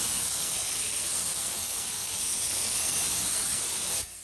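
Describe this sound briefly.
High-pressure water spray from a car-wash wand hitting a car windshield, in two long bursts.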